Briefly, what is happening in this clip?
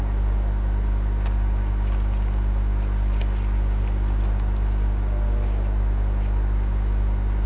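Steady electrical mains hum with a low buzz and background hiss, with a few faint ticks scattered through it.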